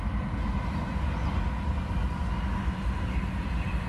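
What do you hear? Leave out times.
A heavy vehicle passing, a loud low rumble with a steady faint whine, over the rush of the river in spring flood.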